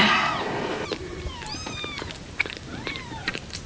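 Newborn kitten mewing several thin, high-pitched cries while being bottle-fed, the first the loudest and the rest faint. A few small clicks fall between the cries.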